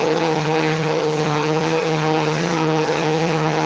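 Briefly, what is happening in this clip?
Stick blender motor running at a steady pitch, blending chopped garlic and ginger with oil and water into paste.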